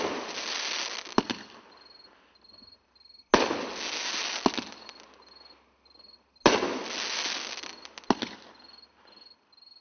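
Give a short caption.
A Forward 'Rodeo Wrangler' 500-gram firework cake firing shot after shot.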